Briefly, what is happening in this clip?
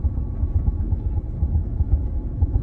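Low, steady rumble filling the gap between lines: the background drone of a TV drama's soundtrack.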